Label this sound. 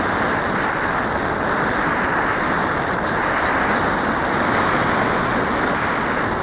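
RC airplane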